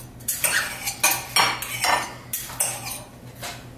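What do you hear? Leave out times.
Cutlery and plates clinking and knocking irregularly as food is handled at a kitchen counter, over a steady low hum.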